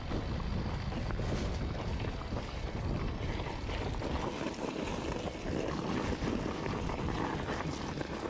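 Wind buffeting the action camera's microphone, mixed with mountain bike tyre and trail noise on a rocky dirt descent, loud and steady throughout.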